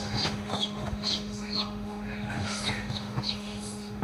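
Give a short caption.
Newly hatched Wyandotte chick peeping.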